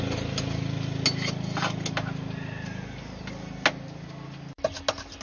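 Metal scraper clinking against caked dried mud and a metal tray, a few sharp clinks over a steady low hum that fades gradually and cuts off about four and a half seconds in.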